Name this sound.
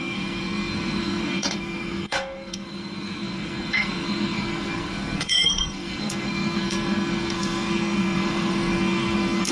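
hammer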